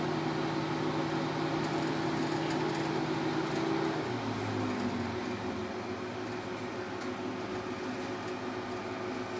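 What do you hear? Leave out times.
A Sanriku Railway diesel railcar's engine, heard from inside the car.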